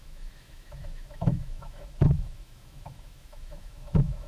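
Choppy water slapping against a kayak's hull in a few irregular thuds, over a low steady rumble.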